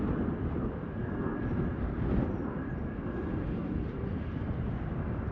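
Boeing 777 freighter's two GE90 turbofans giving a steady, deep rumble of jet noise as the aircraft lands and rolls out along the runway.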